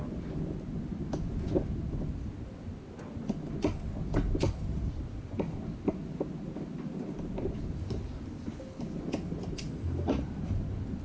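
Hands working a Dyneema rope with a metal fid and pliers: irregular small clicks and knocks of the metal tools against the rope and cutting board, over a steady low rumble.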